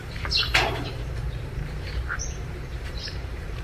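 Birds chirping: a few short, high calls scattered through, the sharpest a little under a second in, over a steady low rumble.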